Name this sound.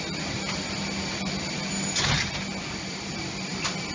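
machine hum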